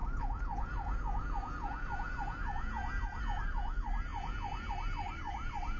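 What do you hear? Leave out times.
Ambulance siren on a fast yelp.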